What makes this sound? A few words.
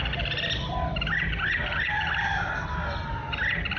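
bulbul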